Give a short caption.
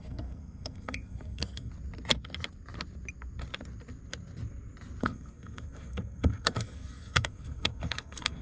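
Small plastic trim covers being pressed and snapped into the interior door handle bezel of a 2008 Cadillac Escalade door panel.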